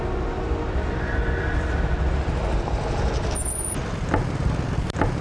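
Steady street traffic noise: a low rumble of road vehicles, with a couple of short clicks near the end.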